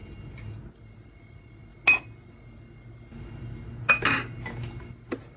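Metal utensils clinking against a ceramic mixing bowl: a few light taps, a sharp ringing clink about two seconds in, and a cluster of louder clinks and knocks near the end.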